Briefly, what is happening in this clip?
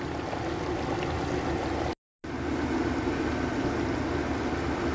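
Thick curry simmering and bubbling in a wok while a wooden spatula stirs it, with a few knocks of the spatula against the pan. A steady low hum runs underneath.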